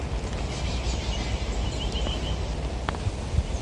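Outdoor ambience: a steady low rumble with a few faint, short, high bird chirps, and a single short click about three seconds in.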